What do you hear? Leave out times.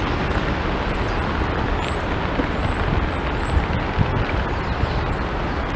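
Steady outdoor rumble and hiss of distant city traffic, with a few faint, high, short chirps of small birds.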